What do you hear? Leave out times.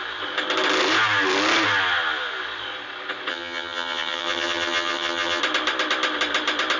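Honda CR85R's 85 cc two-stroke single-cylinder engine on a stand, revved in repeated throttle blips.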